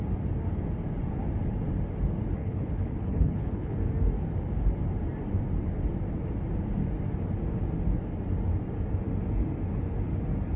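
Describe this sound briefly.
Steady cabin noise of an Airbus A320-214 on approach, heard from a window seat over the wing: the CFM56 engines and the airflow over the extended flaps make an even, deep rumble.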